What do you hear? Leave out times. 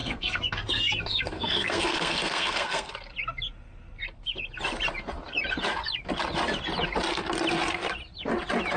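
Young Rhode Island Red chickens calling with many short, high, falling peeps and clucks while pecking at a plastic bottle feeder, their beaks tapping it sharply over and over.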